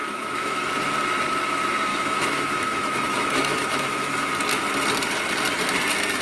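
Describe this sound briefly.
Countertop blender motor running at speed, puréeing garlic, onion, parsley and dill with water.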